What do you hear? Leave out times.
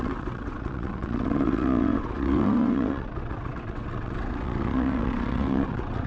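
Trail motorcycle engine running under constantly changing throttle, its pitch rising and falling again and again as the rider picks a way along a rough, rocky track.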